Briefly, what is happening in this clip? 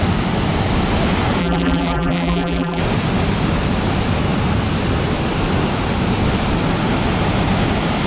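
A 100-foot waterfall pouring into its plunge pool: a loud, steady rush of falling water.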